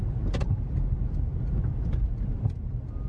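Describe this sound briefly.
Inside a moving car: steady low engine and road rumble while driving, with a few scattered small clicks.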